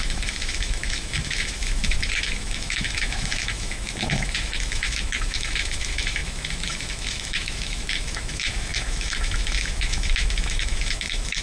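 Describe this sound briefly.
Underwater crackling over a rocky, weed-covered seabed: a dense, irregular scatter of small sharp clicks, a few louder than the rest, typical of snapping shrimp.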